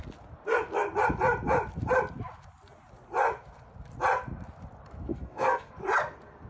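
A dog barking: a quick run of about six barks, then four single barks spaced out over the next few seconds.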